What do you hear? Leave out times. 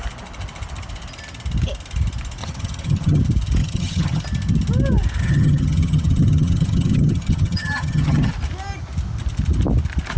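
Uneven low rumble of wind and handling noise on a phone microphone as a loaded bikepacking bicycle is walked along.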